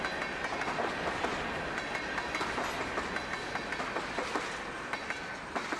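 Freight cars rolling past, steel wheels clacking over rail joints in a steady clatter. The clatter thins and fades near the end as the last car, a tank car, goes by.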